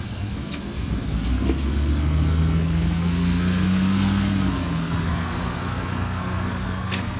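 A motor vehicle engine running, growing louder about one and a half seconds in and easing back after about five seconds.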